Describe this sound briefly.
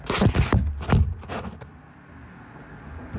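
Camera handling noise as the phone is carried and set down.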